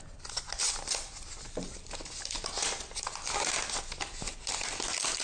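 Thin translucent wrapping of a small card package crinkling and tearing as it is unwrapped by hand, in short irregular crackles and rustles.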